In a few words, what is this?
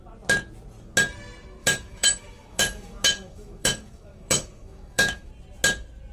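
forge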